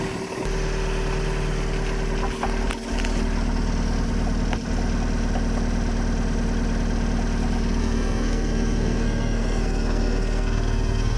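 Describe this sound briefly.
The diesel engine of a Komatsu PC50MR-2 midi excavator running steadily, heard from inside its cab.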